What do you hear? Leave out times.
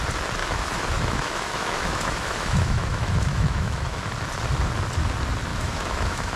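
Heavy rain falling onto floodwater, lily pads and grass: a steady, dense hiss of drops.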